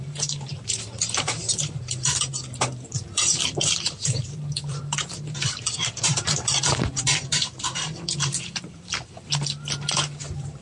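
People eating close to the microphone: chewing, with frequent light clicks and scrapes of spoons against plates. A low hum comes and goes underneath.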